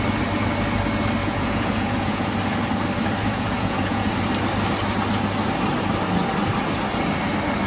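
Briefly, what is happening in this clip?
Hoover front-loading washing machine running, a steady quiet hum of its motor and turning drum.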